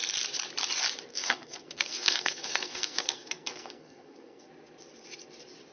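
A stack of cardboard baseball trading cards being handled and flipped through, with quick clicks and rustling of card on card. It quiets down about three and a half seconds in.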